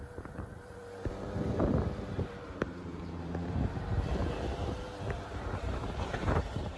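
Wind buffeting the microphone over a running engine, with a few knocks.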